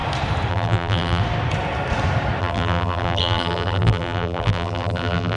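A volleyball bounced a few times on a hard gym court, with short sneaker squeaks, over the steady din of a large indoor hall.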